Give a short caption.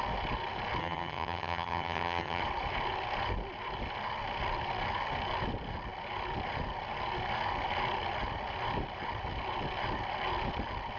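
Steady wind buffeting on the microphone of a camera mounted low on a moving bicycle, mixed with rolling road rumble from the tarmac.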